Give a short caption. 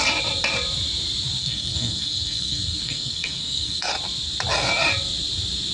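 Steady high-pitched drone of an insect chorus, like crickets.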